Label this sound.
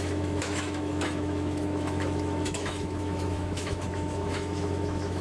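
fishing boat machinery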